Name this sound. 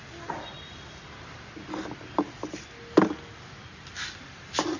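pull starter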